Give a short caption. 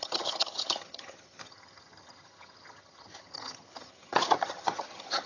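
Plastic seasoning sachets and the paper lids of instant cup noodles crinkling and tearing as they are opened, in short, irregular rustles.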